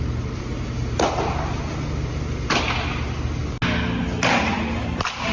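Sharp, isolated baseball impacts: a pitch popping into a catcher's mitt about half a second in, another pop a little later, then a few cracks and thuds of balls being hit during batting practice.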